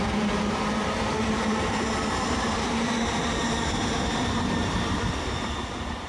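LNER Azuma high-speed electric train passing at speed: a steady rush of wheels on rail with a low hum, fading as the last car goes by near the end.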